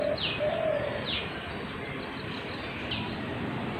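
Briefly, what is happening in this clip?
Small birds calling.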